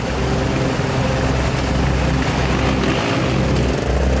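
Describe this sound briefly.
Motorcycle engines running as a group of riders pulls away and rides off, heard from a moving bike with road and wind noise, the engine hum getting gradually louder.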